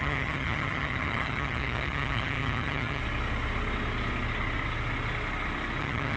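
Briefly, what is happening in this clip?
DAF CF75.310's 310 bhp turbo diesel engine idling with a steady low hum.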